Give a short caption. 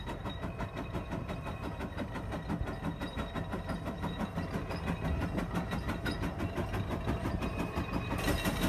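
150 HP Case steam traction engine working hard under the load of a 44-bottom plow, its exhaust beating in a steady rapid rhythm. The sound grows louder as the engine draws close.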